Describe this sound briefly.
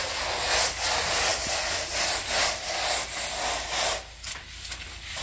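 Wooden plastering float rubbed across fresh cement render in repeated scraping strokes.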